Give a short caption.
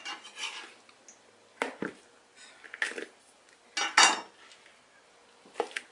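Chef's knife blade knocking and scraping against a large mixing bowl as chopped tomatoes are pushed into it, a string of sharp clinks with short scrapes between them.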